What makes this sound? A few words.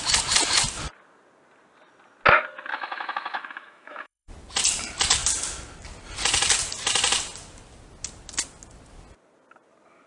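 airsoft rifle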